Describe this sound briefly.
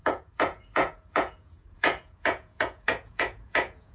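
Kitchen knife chopping hard-boiled eggs on a wooden cutting board.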